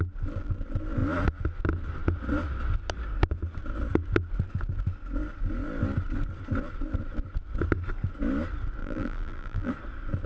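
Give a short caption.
Dirt bike engine running hard and revving up and down while riding a bumpy snow trail, with frequent short knocks and rattles from the bike over the ruts.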